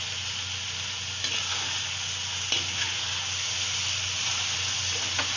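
Chopped vegetables sizzling in hot oil in a metal kadai while a metal ladle stirs and tosses them, with a few knocks of the ladle against the pan.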